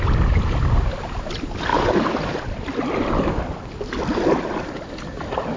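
Kayak paddle strokes splashing in the water, about once a second from about one and a half seconds in, after a low rumble on the microphone at the start.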